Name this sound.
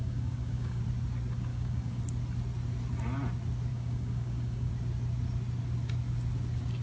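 electric hum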